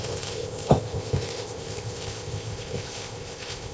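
Fried rice sizzling in a hot pan while a wooden spatula stirs and turns it, with one sharp knock about a second in, over a steady low hum.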